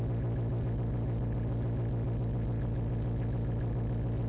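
1998 Jeep Grand Cherokee ZJ's 5.2-litre Magnum V8, bored out to 5.3 litres, idling steadily while warming up after a cold start. It runs through long-tube headers with no catalytic converter and a 3-inch exhaust with a Flowmaster Super 44 muffler, its cutout closed. The exhaust gives a loud, deep, even drone.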